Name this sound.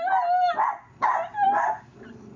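dog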